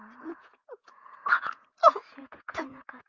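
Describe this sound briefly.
Close-miked ASMR mouth sounds: a steady run of wet sucking and slurping clicks, with short muffled moans and hums in between.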